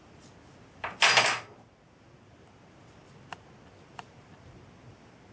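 Two small steel spanners put down with a brief metallic clatter about a second in. Then two light clicks as the small brass eccentric and its strap are handled.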